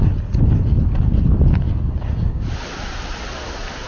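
Wind rumbling on the microphone over a walk along an outdoor track, with a few light taps. About two and a half seconds in it cuts to a quieter, steady outdoor hiss.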